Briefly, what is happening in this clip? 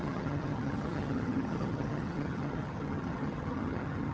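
Steady in-cabin noise of a car driving at road speed: low engine hum and tyre rumble.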